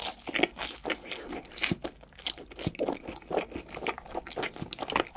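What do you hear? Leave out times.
Close-miked biting and chewing of crispy cheese-coated fried chicken: a dense run of sharp crunches throughout.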